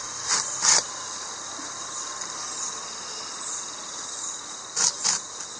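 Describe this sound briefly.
Insects chirping steadily outdoors, a continuous high-pitched chorus.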